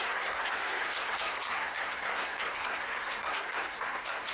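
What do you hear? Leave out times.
A large audience applauding.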